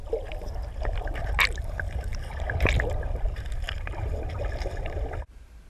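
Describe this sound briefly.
Muffled sloshing and gurgling of river water heard through a submerged action camera.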